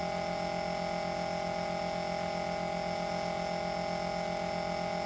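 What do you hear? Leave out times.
Steady hum made of several fixed tones, unchanging throughout.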